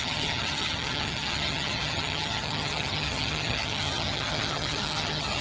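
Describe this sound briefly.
Engine-driven mobile band sawmill running steadily while its vertical band blade saws a sengon log lengthwise: a constant low engine hum under the even noise of the saw.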